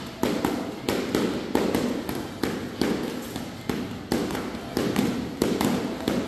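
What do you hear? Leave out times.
Heavy battle ropes slapping the gym floor in rapid, continuous waves of sharp slaps.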